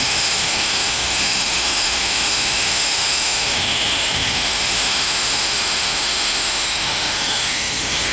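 Handheld hair dryer with a concentrator nozzle blowing steadily as hair is dried over a round brush; it stops suddenly near the end.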